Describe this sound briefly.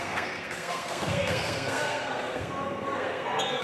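Volleyball being struck and hitting the floor in a rally: repeated sharp hand-on-ball slaps and thuds, with players' shouted calls, echoing in a gymnasium.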